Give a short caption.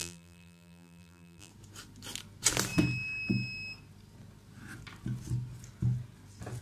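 Large kitchen knife cutting through a pumpkin's hard rind, with crunches and cracking tears as the wedges are prised apart.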